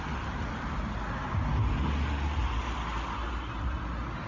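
Road traffic passing: a steady wash of engine and tyre noise, with a heavier low rumble swelling about one and a half seconds in as a vehicle goes by.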